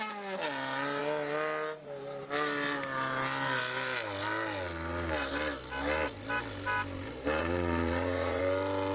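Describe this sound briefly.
Maruti Gypsy's four-cylinder petrol engine revving hard and repeatedly as the 4x4 spins its wheels and drifts in soft sand.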